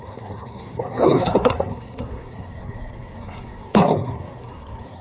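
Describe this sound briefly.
Metal hand tools clattering and scraping while a cylinder head is being unbolted from a Chevy 283 small-block.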